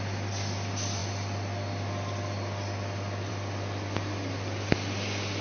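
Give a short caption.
Steady low hum of aquarium equipment such as an air pump running the bubble columns.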